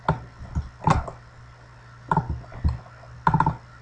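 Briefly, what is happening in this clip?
Computer mouse clicking: about eight short separate clicks at irregular spacing, some in quick pairs, over a faint low steady hum.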